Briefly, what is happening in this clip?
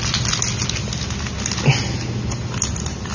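Packaging being handled during unboxing.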